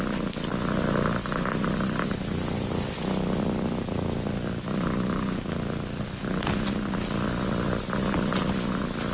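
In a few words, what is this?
cat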